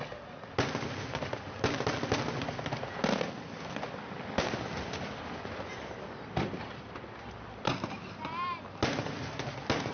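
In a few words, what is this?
fireworks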